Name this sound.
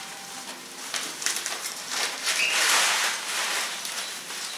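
tissue paper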